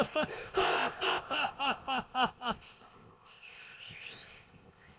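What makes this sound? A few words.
cries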